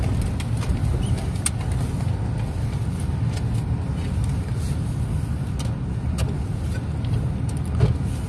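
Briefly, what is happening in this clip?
Car cabin noise while driving slowly: a steady low engine and tyre rumble.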